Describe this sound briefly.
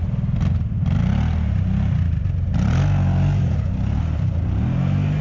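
ATV engine revving up and down over and over as the quad spins donuts on snow in two-wheel drive.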